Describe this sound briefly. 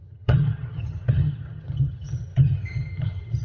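Table tennis rally: the celluloid ball clicks off bats and table, mixed with several heavy low thuds on the court floor.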